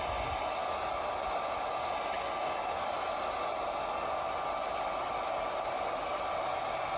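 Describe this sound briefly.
Handheld hair dryer running steadily, a constant rush of air, blowing hot air onto an ice cube to melt it.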